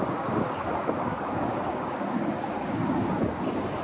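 Steady rushing of wind on the microphone.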